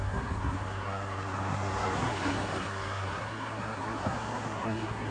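Road traffic noise, cars driving on a busy road, heard from a road bike riding along its edge, with a steady low hum underneath.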